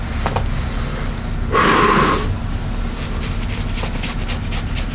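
A man's loud breathy sigh about two seconds in, then faint rapid clicks and rustling as he stretches and yawns.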